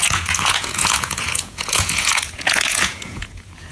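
Clear plastic blister packaging crinkling and crackling in irregular bursts as a small toy figure is handled in it, dying away over the last second.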